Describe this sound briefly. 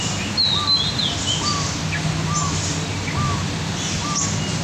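Weaver birds chattering in many short, quick chirps and squeaky sweeps.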